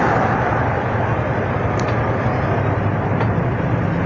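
Kawasaki Fury 125 underbone motorcycle's small single-cylinder two-stroke engine running steadily while riding slowly, under a steady rush of road and wind noise.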